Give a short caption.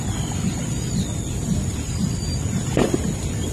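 Marshside ambience: a steady high insect trill with a few short bird chirps over a low rumble.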